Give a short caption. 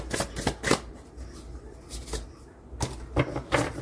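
A deck of oracle cards being shuffled by hand.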